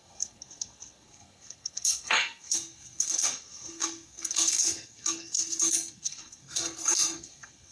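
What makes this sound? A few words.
metal clamp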